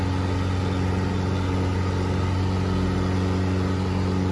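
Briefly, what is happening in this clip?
Cessna 177 Cardinal's four-cylinder piston engine and propeller running steadily at takeoff power, heard loud from inside the cabin during the takeoff roll and climb-out.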